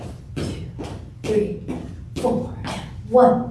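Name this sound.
footsteps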